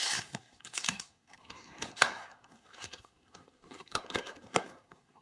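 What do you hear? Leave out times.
Trading-card packs and their cardboard box handled by hand, with wrapper crinkling and tearing in irregular bursts.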